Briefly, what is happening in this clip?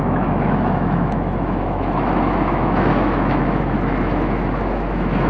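Explosive demolition of steelworks structures.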